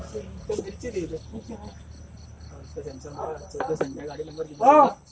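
Crickets chirping in a steady high pulsing trill, under low background voices. About four and a half seconds in, a short vocal sound rises and falls in pitch, the loudest sound here.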